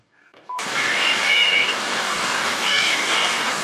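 Fountain water splashing and rushing steadily, cutting in suddenly about a second in. Two short high-pitched calls sound over it, one a little after the start of the rush and one about two seconds later.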